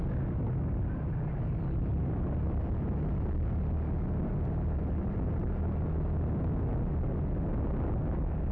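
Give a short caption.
Motorcycle on the move.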